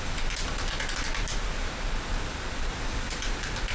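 Keys of a handheld plastic calculator being tapped, faint light clicks: a quick run of them from about a third of a second in to a second and a half, then a few more near the end.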